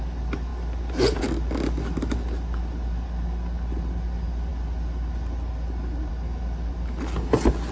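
Cardboard packaging box handled in the hands, with rubbing and scraping of the cardboard about half a second in. Near the end there is a cluster of louder knocks and scrapes as the box is set down and moved on a table, over a steady low hum.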